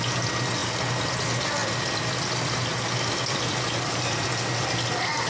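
Steady hissing noise over a low, steady hum, with a few faint clicks.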